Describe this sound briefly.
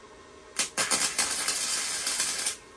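Electric arc welder laying tack welds.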